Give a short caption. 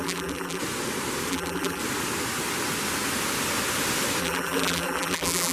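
Steady rush of a brook's water pouring over rocks and small falls.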